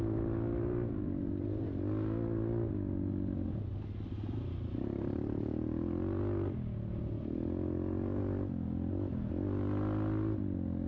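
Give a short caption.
Motorcycle engine running hard, its pitch rising and falling again and again as the throttle is opened and closed.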